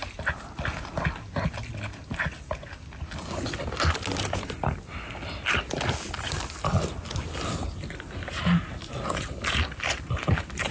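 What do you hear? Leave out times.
Calf suckling from a cow's udder: irregular sucking and smacking clicks.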